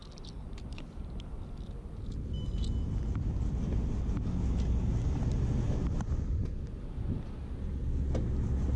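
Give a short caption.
Traffic going by on a city street, heavily mixed with low wind rumble on a body-worn microphone.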